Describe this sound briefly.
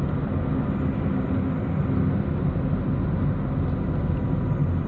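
Car driving at a steady speed, heard from inside the cabin: a continuous, even hum of engine and tyre-on-road noise.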